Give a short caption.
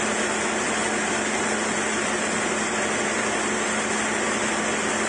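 Band sawmill cutting lengthwise through a large timber block, the blade and machine running with a steady loud noise.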